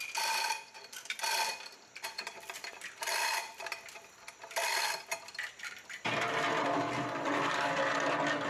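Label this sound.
metal clatter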